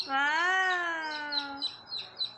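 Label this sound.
chick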